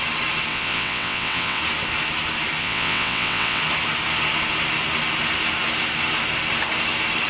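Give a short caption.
Sawmill's large vertical band saw running and sawing through a big log: a steady, loud sawing noise with a high whine.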